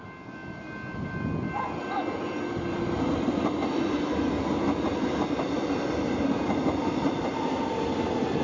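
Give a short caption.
Melbourne Metro electric suburban trains running through a station, with steady rail and wheel noise and the clatter of wheels over the track.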